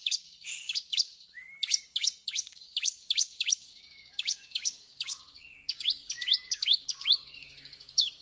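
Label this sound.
prinia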